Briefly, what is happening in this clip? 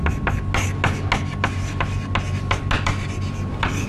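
Chalk writing on a blackboard.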